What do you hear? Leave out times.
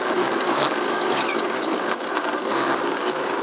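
Small boat motor running steadily with a high, buzzing drone that sounds like a fly.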